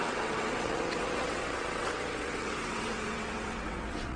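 1992 Honda Accord's four-cylinder engine running steadily, with a smooth hum under a steady hiss. It is running again now that the distributor's ignition module has been reseated on fresh heat sink compound. Two faint clicks are heard, about a second in and near the end.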